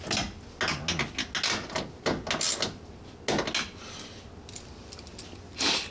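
Ratchet wrench clicking in several short bursts as the new side mirror's mounting nuts are tightened snug.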